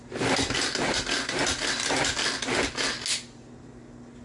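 A hand-powered Tupperware chopper is worked in about six quick strokes, its blades whirring and rattling through onions and tomatoes. The strokes stop a little past three seconds in.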